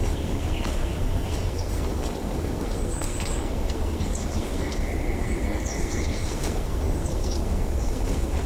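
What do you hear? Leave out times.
Wild songbirds singing faintly.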